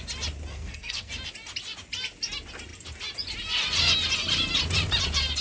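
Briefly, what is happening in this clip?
Aviary birds calling together: canaries and zebra finches twittering and chirping.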